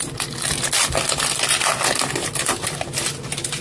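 A Pokémon booster pack's foil wrapper crinkling and tearing as it is opened by hand, in a dense run of sharp crackles.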